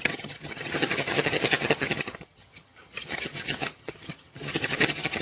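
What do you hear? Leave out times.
Gravel and dirt rattling in a classifier screen as it is shaken over a bucket, in three bouts of dense rattling with brief pauses between them.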